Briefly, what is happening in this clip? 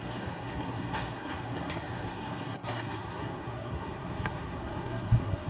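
Scattered light knocks and scrapes from a raccoon clawing at the lids of plastic wheeled garbage carts.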